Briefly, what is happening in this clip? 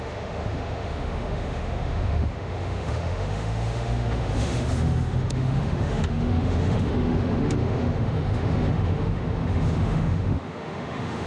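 Car interior noise while driving: a steady low rumble of engine and tyres on the road, heard from inside the cabin.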